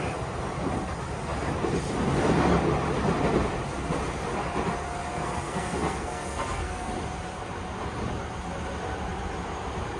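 Running noise heard inside a Tobu commuter electric train car at speed: a steady rumble of wheels on rails that swells about one and a half to three and a half seconds in, with a faint steady whine in the middle.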